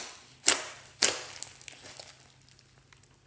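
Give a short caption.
Hands squeezing, folding and pressing glossy slime studded with small beads, giving clusters of wet crackling and popping clicks.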